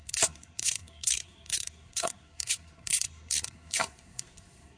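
Ratchet wrench clicking in an even rhythm, about two clicks a second, as it is worked back and forth loosening a bolt.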